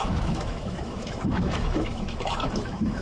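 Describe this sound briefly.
Water lapping and sloshing against a boat's hull, with scattered light knocks and clicks.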